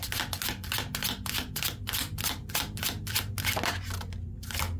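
A tarot deck being shuffled by hand: a quick run of card clacks, about five a second, with a short pause near the end.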